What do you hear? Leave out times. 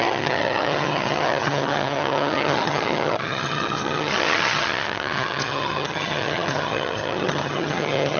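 Handballs bouncing repeatedly on the floor of a large sports hall, over continuous chatter of children's voices.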